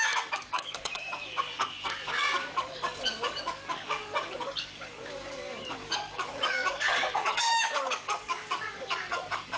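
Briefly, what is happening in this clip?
Chickens clucking continually.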